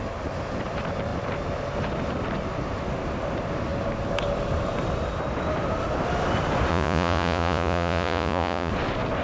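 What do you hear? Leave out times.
Riding on a LiveWire S2 Del Mar electric motorcycle: steady wind rush and tyre noise on the road, with the faint, steady whine of the electric drivetrain.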